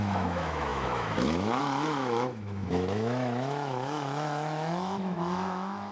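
First-generation Toyota RAV4 rally car's engine as it slides through a gravel corner: the revs fall for about a second and a half, then climb and waver, with a brief dip about two and a half seconds in. The engine sound cuts off abruptly at the very end.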